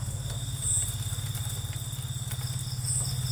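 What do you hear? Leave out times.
Crickets chirping faintly: a continuous high trill.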